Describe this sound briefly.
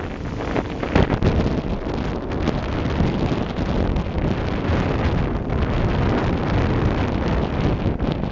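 Wind buffeting the microphone of a vehicle moving along a rough dirt road, over a steady rumble of the ride, with a few brief knocks.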